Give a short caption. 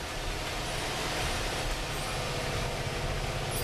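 Converted school bus's engine running under steady load with tyre and road noise, heard from the driver's seat while driving through a road tunnel.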